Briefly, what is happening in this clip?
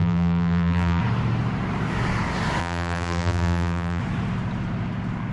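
Highway traffic passing close by.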